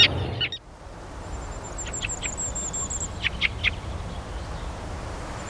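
Two short tern calls right at the start, then woodland birdsong: a thin, very high trill of quick repeated notes, twice, with several short sharp call notes between.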